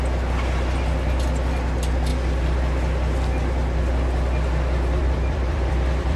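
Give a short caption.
Pilot boat's engine running with a steady low drone.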